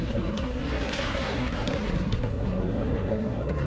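Sea-Doo Fish Pro jet ski engine idling with a steady hum, under water sloshing and splashing around the hull.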